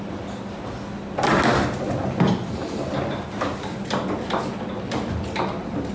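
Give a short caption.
Foosball table in play: sharp knocks of the ball being struck by the rod figures and hitting the table at irregular intervals.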